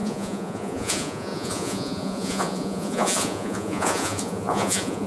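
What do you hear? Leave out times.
Footsteps crunching and scuffing over loose rubble and debris on a concrete floor, in irregular scattered steps.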